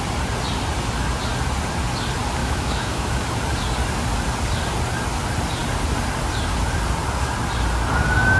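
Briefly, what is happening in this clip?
An emergency vehicle's siren wailing: the pitch rises, holds high.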